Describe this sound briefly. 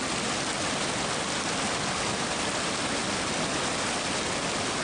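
Whitewater rapids of the Cossatot River pouring over rock ledges: a steady, unbroken rush of water.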